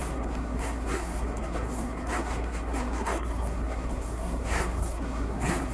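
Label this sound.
pen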